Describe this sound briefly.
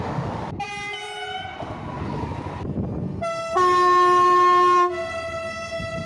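Electric RER train horn sounding again and again: about a dozen short toots, some dropping between two pitches.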